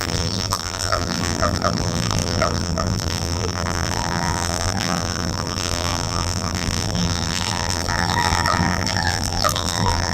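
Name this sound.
rooster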